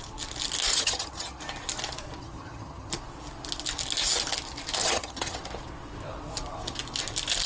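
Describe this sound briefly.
2021 Upper Deck Goodwin Champions foil card packs being torn open and crinkled one after another.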